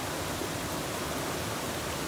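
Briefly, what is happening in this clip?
Water pouring over a small two-tiered waterfall into a river pool, a steady even rush of falling water.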